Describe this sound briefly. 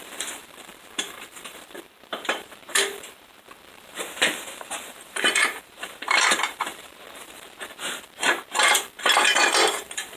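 Metal parts clinking and clanking in irregular bursts as hose clamps and the accessory bracket are handled and fitted at the front of a Dodge 318/360 V8 engine, with a couple of louder clanks.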